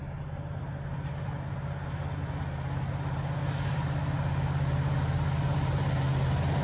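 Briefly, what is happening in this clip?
EMD SD70M-2 diesel-electric freight locomotives.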